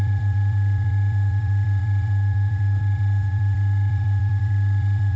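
Old bench grinder's electric motor running with no work on the wheel, giving a steady low hum.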